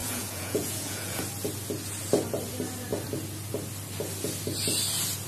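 Whiteboard marker writing on a whiteboard: short, irregular squeaking and tapping strokes as words are written out, over a steady low hum.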